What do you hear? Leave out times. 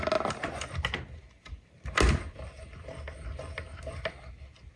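Hand-cranked manual die-cutting machine pressing a plate-and-die sandwich through its rollers, with a grinding crunch broken by several sharp cracks and knocks.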